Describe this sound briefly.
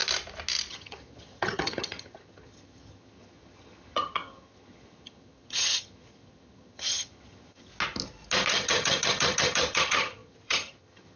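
Steel parts of a Csepel 125 motorcycle's front fork being handled: clinks, knocks and scrapes of tubes, coil springs and tools against metal and the brick floor.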